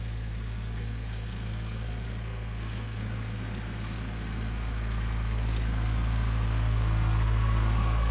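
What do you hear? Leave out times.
Compact tractor engine running steadily as it pulls a landscape rake across the lawn, growing louder as it comes close.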